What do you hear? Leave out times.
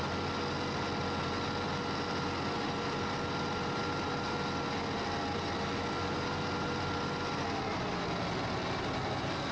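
John Deere 8320R tractor's six-cylinder diesel running steadily, heard close by the front wheel, with a steady mechanical whine over the engine noise.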